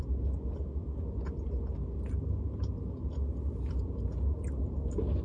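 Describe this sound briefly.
A person chewing and biting food in a car cabin, with scattered small clicks and a steady low hum underneath.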